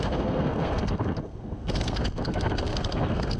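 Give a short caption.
Mountain bike ridden fast down a dusty dirt trail, heard from a bike-mounted action camera: steady wind rush on the microphone mixed with the tyres rolling on dirt and the bike rattling. Several brief lulls break the noise.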